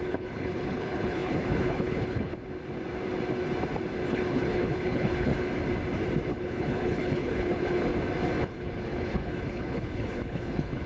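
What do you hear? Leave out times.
Suburban passenger train running at speed, heard from the last carriage: a steady rumble of wheels on rails with a steady hum and a few sharper clicks from the track.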